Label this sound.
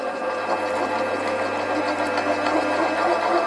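milling machine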